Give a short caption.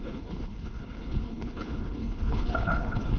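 Mountain bike descending a dirt trail: a steady rumble of wind and tyre noise with rattling.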